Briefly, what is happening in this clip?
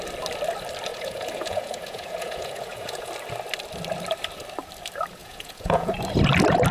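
Muffled underwater water noise picked up by a camera held below the surface while snorkelling, with scattered faint clicks throughout.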